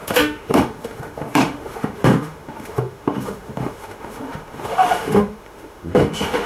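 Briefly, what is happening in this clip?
Cardboard packaging and its contents being handled as the next candle is dug out of a box: a string of irregular knocks and thuds with rustling between them.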